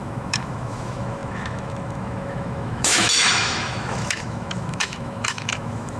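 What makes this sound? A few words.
air cannon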